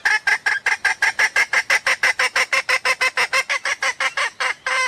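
Junglefowl hen calling in a rapid run of short, loud clucking notes, about five or six a second, with a longer note near the end: the call of a hen in heat that draws a cock to her, used as a lure call.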